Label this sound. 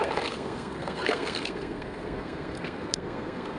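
river water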